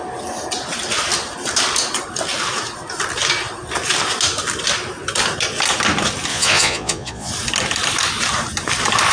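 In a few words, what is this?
sliding door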